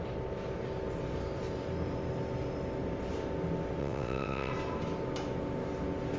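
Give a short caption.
Otis traction elevator car travelling in its shaft, heard from inside the car: a steady running rumble with a hum of several steady tones.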